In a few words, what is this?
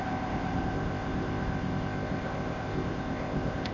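background noise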